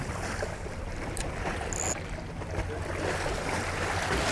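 Sea waves washing against jetty rocks, with wind buffeting the microphone. Two faint clicks and a brief high squeak come about a second and a half and two seconds in.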